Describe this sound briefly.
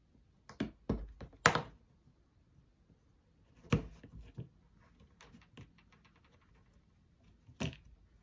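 Scattered light clicks and knocks of thin laser-cut plywood parts being cut free with a craft knife and pressed out of their sheet, with the sheet and knife tapping on a cutting mat.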